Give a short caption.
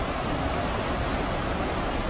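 Steady rushing of stream water flowing over rocks, an even unbroken noise with no change in level.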